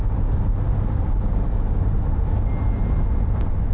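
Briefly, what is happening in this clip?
A car driving, heard from inside the cabin: a loud, steady rumble of engine and road noise.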